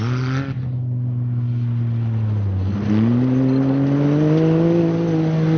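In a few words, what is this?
rally car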